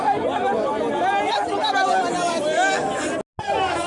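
A woman speaking, with several other voices chattering over and around her in a crowd. The sound cuts out for a split second near the end.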